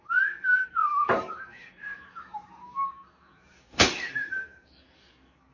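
Someone whistling, a single wavering line that glides up and down for about three seconds, with a sharp click partway through. About three and a half seconds in, a loud crack of a towel snapped like a whip, followed by a brief high whistled note.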